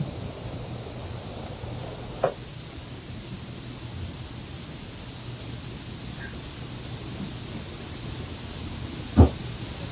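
Steady low hum with two brief knocks: a light one about two and a half seconds in and a much louder one near the end.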